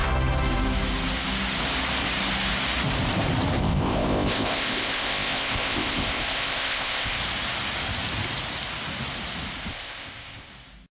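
Thunderstorm: a sudden thunderclap, then steady rain with a rolling rumble of thunder about three and a half seconds in, fading away near the end.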